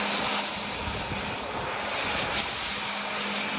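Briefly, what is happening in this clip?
Rockwell Commander 690's twin turboprop engines running at taxi power: a steady propeller drone over engine noise.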